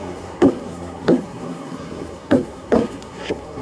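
Stylus writing on the surface of an interactive display board: about five short, separate taps and scrapes at an uneven pace as the letters are written.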